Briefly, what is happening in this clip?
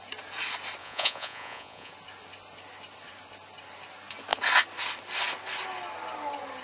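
Short, scattered rubbing and scraping sounds, about a dozen in all, from a glass mixing bowl being handled and tipped while mirror glaze is poured from it over a cake.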